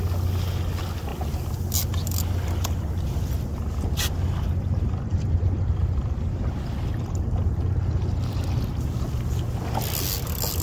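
Small boat's motor idling with a steady low hum, and a few sharp clicks in the middle.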